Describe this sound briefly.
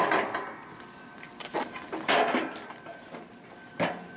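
Metal boat-hoist frame members clanking and scraping against each other as a post is lifted and fitted into a corner bracket on the base beams. The sound comes as a series of irregular clanks and scrapes.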